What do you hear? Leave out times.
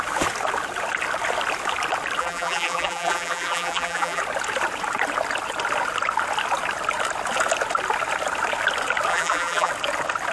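Stream water running steadily through a metal gold sluice box, with scattered light ticks as gravel is fed in from a scoop.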